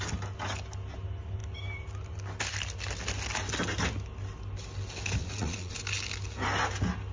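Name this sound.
plastic rustling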